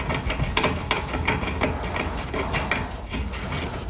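A threaded handle being spun by hand into a Do-All Outdoors Full Cock clay-target trap: a quick run of small, irregular clicks and scrapes from the threads and the handling.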